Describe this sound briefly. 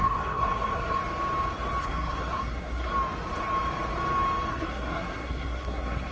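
SAME Explorer II tractor's air-cooled diesel engine running steadily as the tractor drives along the road, heard from the driver's seat, with a thin steady whine over the engine note.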